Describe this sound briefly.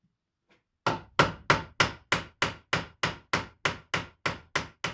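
Hammer peening rivets on a walk-behind tractor mower's sickle knife bar held in a bench vise, metal on metal. A few single taps.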